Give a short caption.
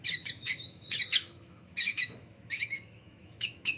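Long-tailed shrike singing.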